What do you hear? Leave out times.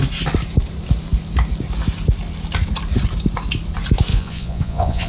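A Shiba Inu and an American Cocker Spaniel nosing and pawing at a toy on a tile floor: scattered taps and soft knocks, a few louder ones, over scuffling and rustling.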